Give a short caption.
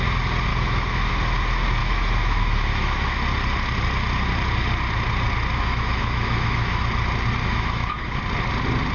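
Light aircraft's propeller engine running steadily with wind rushing over the microphone outside the cabin, through final approach and the landing rollout.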